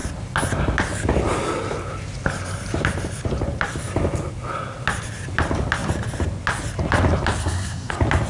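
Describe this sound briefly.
Chalk writing on a blackboard: a quick, irregular run of faint taps and short scratches as each stroke of an equation is made.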